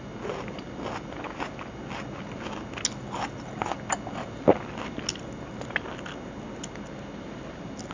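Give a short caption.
Close-miked chewing and biting of chicken curry and rice eaten by hand, with many short, irregular sharp clicks and small crunches.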